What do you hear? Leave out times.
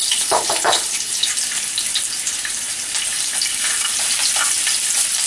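Fresh ginger slices sizzling in hot vegetable oil in a skillet, a steady crackling sizzle.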